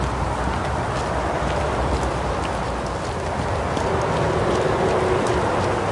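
Heavy rain falling on wet pavement: a steady hiss with scattered ticks of individual drops.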